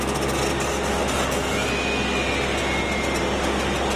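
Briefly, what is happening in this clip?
An engine running steadily at a constant speed, with a fast faint high ticking over it.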